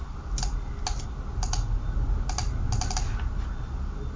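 Computer keyboard and mouse clicks, irregular single taps and short quick runs, over a faint low hum.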